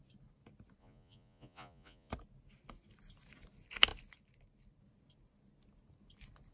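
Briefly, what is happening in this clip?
Circlip pliers working the retaining circlip off the shaft of a Linhai ATV water pump: scattered small metallic clicks and scrapes of the tool and part being handled.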